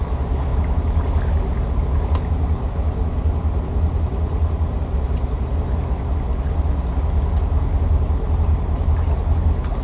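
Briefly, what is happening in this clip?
Twin 7.4-litre (454 cu in) GM-block V8 inboard engines of a Sea Ray 330 Sundancer running at low speed, a steady deep drone heard from the helm.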